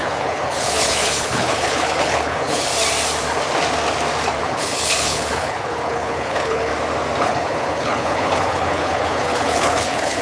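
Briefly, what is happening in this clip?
Valmet 911.3 forestry harvester running steadily under hydraulic load while its SP 561 LF harvester head grips and works a spruce stem, with scattered cracking and snapping of wood and branches.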